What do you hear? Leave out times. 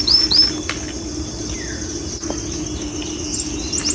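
Birds chirping.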